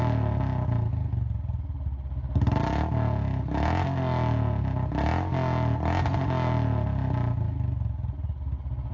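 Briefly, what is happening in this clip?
Royal Enfield single-cylinder engine running through a hollow, baffle-less silencer: a steady thumping idle.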